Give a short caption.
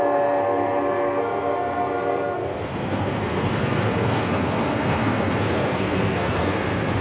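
A GE Dash 9-40CW diesel locomotive blows its air horn in four blasts, long, long, short, long: the grade-crossing signal. The horn's pitch drops as the locomotive passes. After the last blast, the double-stack container cars roll by with a steady noise of wheels on rail and some clickety-clack.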